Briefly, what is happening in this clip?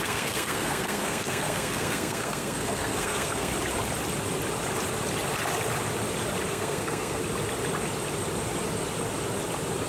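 Shallow stream water flowing and sloshing as people wade through it, with a few short, sharp knocks or splashes. A thin, steady high-pitched tone runs underneath.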